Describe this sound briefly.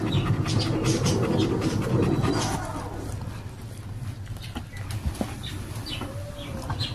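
German Shepherd dog panting hard in quick, rhythmic breaths through an open mouth.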